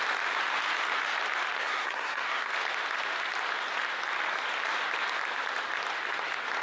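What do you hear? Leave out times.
Audience applauding.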